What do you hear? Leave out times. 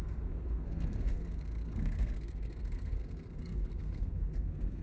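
Car's engine and road noise heard from inside the cabin while driving: a steady low rumble.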